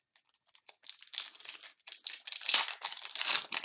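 A Panini Prizm basketball card pack's wrapper being torn open by hand, with a few faint ticks, then a run of crinkling from about a second in that lasts almost to the end.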